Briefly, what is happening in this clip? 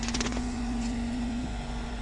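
Bobcat T66 compact track loader's diesel engine running steadily.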